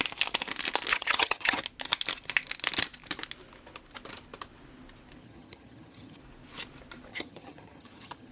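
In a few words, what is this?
foil wrapper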